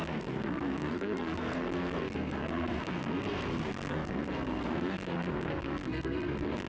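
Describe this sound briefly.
Motocross dirt bike engine heard close up from a camera on the bike while racing, revs rising and falling over and over through jumps and turns, with many short sharp clicks throughout.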